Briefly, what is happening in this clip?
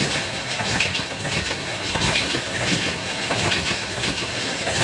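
Santragachi–Jabalpur Humsafar Express sounding two long horn blasts as it approaches.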